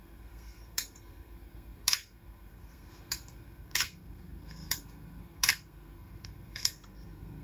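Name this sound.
toy buckle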